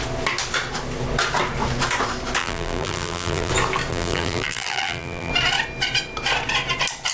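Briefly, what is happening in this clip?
A hand caulking gun clicking and clanking as its trigger is squeezed and its plunger rod worked, laying beads of caulk along crown molding joints. A steady low hum runs underneath.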